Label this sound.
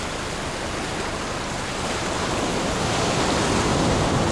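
ocean waves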